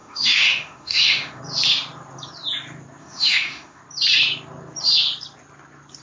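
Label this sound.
baby monkey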